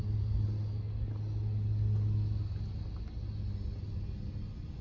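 A low, steady motor hum, strongest over the first three seconds and then easing off.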